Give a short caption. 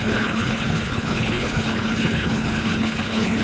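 Mt. Edma Tornado 54-inch ceiling fan running steadily, its motor giving a low, even hum under the room's background noise.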